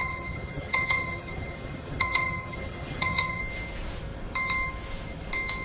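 Smartphone timer alarm ringing: a bright bell-like chime repeating about once a second, six times, signalling that the oven baking time is up.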